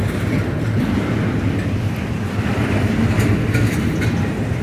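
Double-stack intermodal freight cars rolling past, a steady low rumble of steel wheels on the rails, with a few faint ticks.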